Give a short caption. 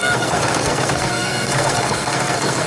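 Forging press working a glowing forge-welded steel billet: a steady mechanical hum with dense, irregular crackling clicks throughout.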